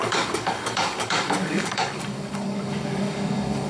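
Hand feed pump of a model steam plant being worked by its lever to pump water into a Stuart 504 boiler, clicking about three times a second until it stops about halfway through. A faint steady hum follows.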